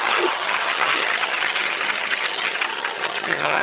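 Audience applauding: dense, steady clapping from a large crowd.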